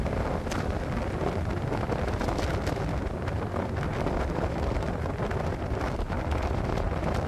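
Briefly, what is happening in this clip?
Thunderstorm: a continuous low rumble of thunder, with wind buffeting the microphone and scattered short crackles.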